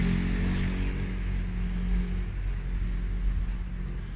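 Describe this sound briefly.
Engine of a passing motor vehicle: a low steady hum that fades out.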